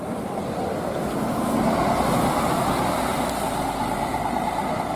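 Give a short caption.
Tour coach passing close on a hill road.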